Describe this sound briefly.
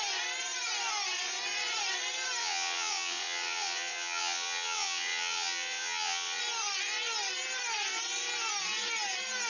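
Several F2C team-race control-line models' 2.5 cc diesel engines running flat out, a high, buzzing whine whose pitch rises and falls over and over as each model circles.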